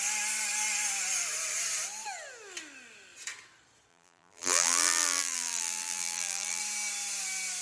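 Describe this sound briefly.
Handheld rotary tool with a small wheel grinding against a metal bicycle fender: a motor whine that sags and recovers in pitch as it bears on the metal, with a high scraping hiss.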